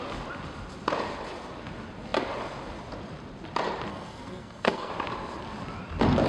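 Tennis ball struck by rackets in a rally on an indoor court, starting with a serve: five sharp hits about a second and a quarter apart, each echoing in the hall. A duller thump follows near the end.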